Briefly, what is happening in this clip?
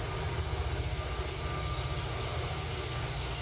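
Loaded coal hopper cars rolling past with a steady low rumble.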